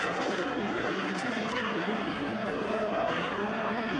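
Steady jet noise from a single Aermacchi MB-339 PAN's Rolls-Royce Viper turbojet as the aircraft flies a display manoeuvre trailing smoke.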